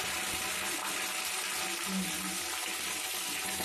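Sliced onions sizzling in hot oil in a kadhai: a steady frying hiss, with a few faint clicks of a slotted spoon against the pan.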